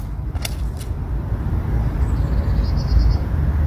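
Wind rumbling on the microphone, with a few faint clicks in the first second and a brief run of faint high chirps about three seconds in.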